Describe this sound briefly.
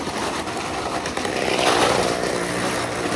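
Motorcycle riding laps around the inside of a vertical wooden wall-of-death drum.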